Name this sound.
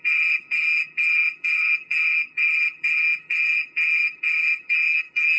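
fire alarm horn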